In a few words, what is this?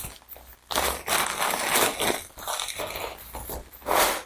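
paper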